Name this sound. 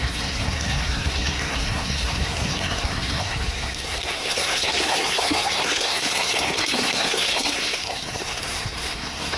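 trickling water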